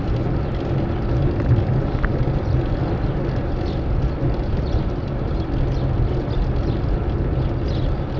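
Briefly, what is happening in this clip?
Steady low rumble of wind buffeting the microphone and city street traffic, heard from a moving bicycle, with a few faint clicks scattered through.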